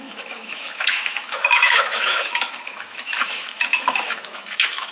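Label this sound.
tableware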